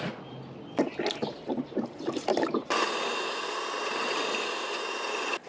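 A metal spoon clicking against a glass jar as matcha powder is scooped. About three seconds in, a handheld electric frother whirs steadily in the matcha for about two and a half seconds and cuts off suddenly. A few light spoon clinks against glass follow.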